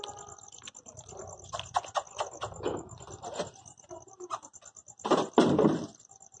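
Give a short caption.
Steady high chirring of night insects with scattered clicks and rustles.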